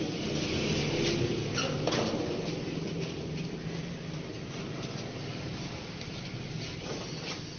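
A steady mechanical hum with scattered knocks and clanks as the metal parts of a window air conditioner are handled.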